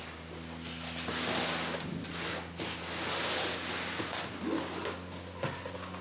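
A cloth-covered board book box being handled: hands rubbing and sliding over the cloth, then a sharp tap a little over four seconds in as the box is opened and its sides drop back, followed by a few lighter taps.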